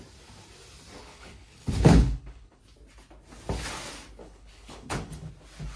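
Cardboard packaging being handled: a heavy thud about one and a half seconds in, then a rustling scrape and a few lighter knocks.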